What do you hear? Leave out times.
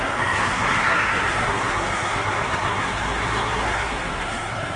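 Semi-truck's diesel engine running at low speed, heard from inside the cab as the truck creeps forward.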